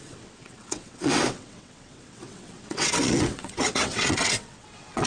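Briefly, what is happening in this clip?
Fingers rubbing and scraping over motherboard parts, in a string of short bursts.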